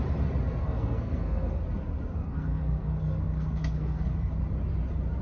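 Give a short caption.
Mercedes-Benz O405NH bus's diesel engine and drivetrain running, heard from inside the passenger cabin as a loud low rumble.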